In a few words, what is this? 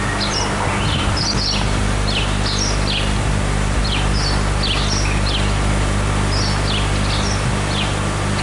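bird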